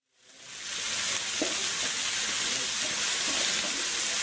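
Seasoned chicken strips sizzling in oil on a hot plow-disc griddle as more pieces are dropped on; a dense, steady sizzle that swells in over the first second and stops suddenly near the end.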